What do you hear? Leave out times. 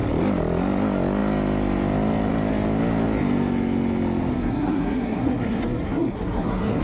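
2020 Yamaha YZ450F's single-cylinder four-stroke engine running hard on a dirt-bike ride, its revs rising and falling over and over.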